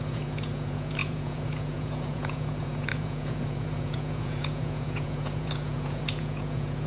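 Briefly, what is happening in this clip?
A person chewing a mouthful of soft bread sandwich, with many small, sharp wet mouth clicks scattered throughout, over a steady low electrical hum.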